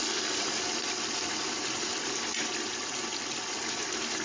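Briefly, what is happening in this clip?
Marinated chicken sizzling steadily in hot oil with onions and tomato in a steel pot.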